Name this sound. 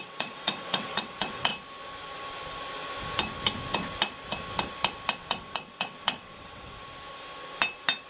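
hammer on anvil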